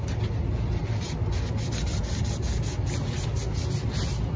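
A rag wiping a mower engine's oil dipstick clean: a run of many short rubbing and rustling strokes over a steady low background hum.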